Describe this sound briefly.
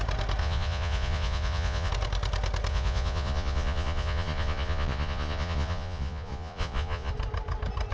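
A 1948 John Deere B's two-cylinder engine is popping in a fast, steady rhythm as it works under load pulling a three-bottom plow.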